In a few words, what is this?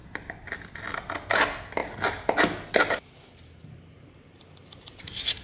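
metal scraping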